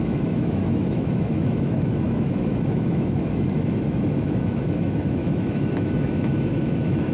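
Boeing 737-800 cabin noise heard from a window seat over the wing: a steady rumble of the CFM56-7B engine and airflow during the descent on approach, with a faint steady whine.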